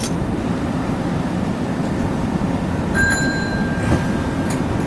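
Steady low rumble of a Nankai 1000-series electric train standing at the platform with its doors shut, just before departure. A brief high beep sounds about three seconds in.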